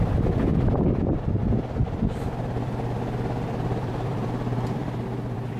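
Montgomery Ward (Evergo) ceiling fan running, its draft buffeting the microphone for about the first two seconds, then a steady low motor hum.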